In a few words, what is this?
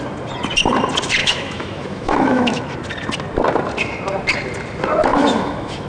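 tennis rally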